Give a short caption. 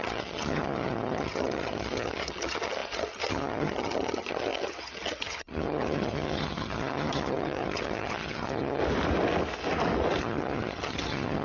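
A dry, crumbly material being crushed and crumbled: dense, crackly crunching. It comes in several short clips that start and stop abruptly.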